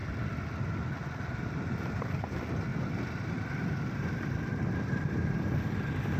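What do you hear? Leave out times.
Motorcycle engine running at a steady pace while riding, with a dense low rumble of wind and road noise over it.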